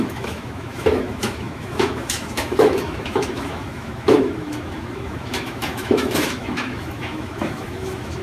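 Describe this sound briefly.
Scattered small knocks, clicks and rustles of children putting away classroom materials and moving among tables and chairs, with faint low voices in the room.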